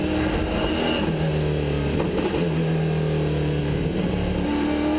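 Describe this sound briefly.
VZ Holden V8 Supercar's V8 engine at racing speed, heard from inside the cabin.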